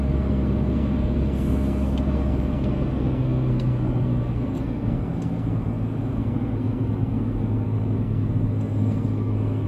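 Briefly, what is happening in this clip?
Car driving, heard from inside the cabin: a steady engine hum with road and tyre noise.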